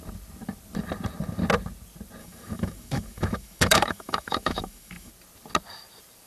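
Handling noise on the camera microphone: irregular rustles and knocks from a bag and sunglasses being handled, over a low rumble that drops away about four and a half seconds in. One sharp click follows near the end.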